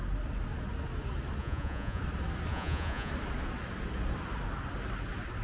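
Steady low outdoor background rumble, with a faint click about three seconds in.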